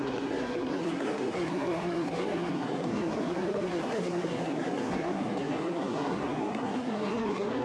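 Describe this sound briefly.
Several winged sprint cars' V8 engines at racing speed on a dirt oval. It is a loud, continuous engine note whose pitch rises and falls as the cars circle the track.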